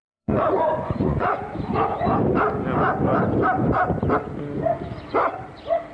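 Central Asian Shepherd Dog (Alabai) barking in a rapid run, about four barks a second, thinning out to a few single barks near the end. It starts after half a second of silence.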